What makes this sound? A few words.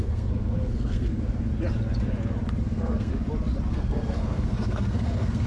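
engine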